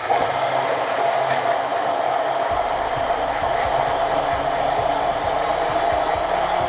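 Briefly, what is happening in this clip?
Philips stick blender running steadily with its blade in a beaker of strawberries and milk, puréeing them into a milkshake.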